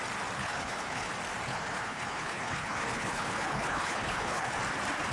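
Applause from the deputies in the parliament chamber: steady clapping that grows a little louder in the second half.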